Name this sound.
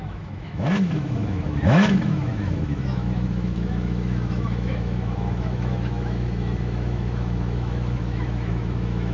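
motorcycle engine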